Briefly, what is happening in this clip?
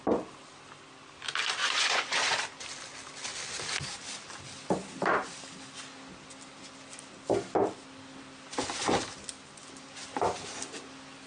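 TNT blocks and hand grenades being unpacked from a cardboard box and set down one at a time on a table, each with a sharp knock, with plastic wrapping crinkling as it is handled in two stretches. A faint steady hum runs underneath.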